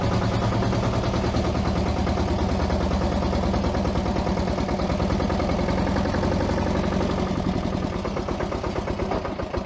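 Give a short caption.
Pasquali 945 garden tractor's diesel engine running under way, a fast even chugging of firing pulses.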